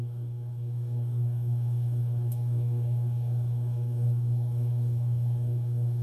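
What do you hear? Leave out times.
Steady low electrical hum, the loudest sound throughout.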